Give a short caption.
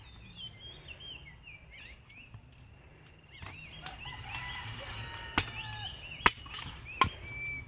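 A machete blade striking a wooden stake: a few single sharp chops.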